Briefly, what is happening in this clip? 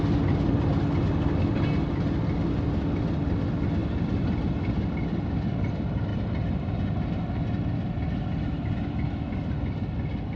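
Diesel engine of an Electroputere LDE2100 (060-DA) diesel-electric locomotive running while it shunts, with wheels clicking over the rails, growing gradually fainter.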